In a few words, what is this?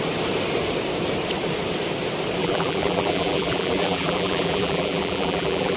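weir water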